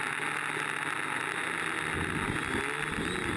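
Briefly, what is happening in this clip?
DJI Flame Wheel quadcopter's electric motors and propellers buzzing steadily, heard from the camera mounted on the craft, with a hiss of rushing air. The motor pitch rises and falls a few times as the throttle changes.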